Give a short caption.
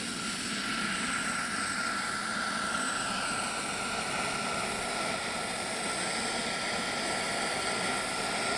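Turbine-powered RC model helicopter running and flying, its small gas-turbine engine giving a steady high whine.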